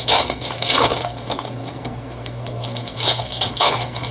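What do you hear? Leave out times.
Foil wrappers of trading-card packs being torn open and crinkled by hand.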